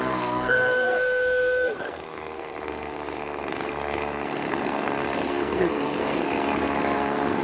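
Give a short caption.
Two-stroke gas string trimmer running.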